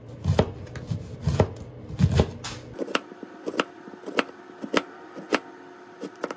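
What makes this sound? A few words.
knife chopping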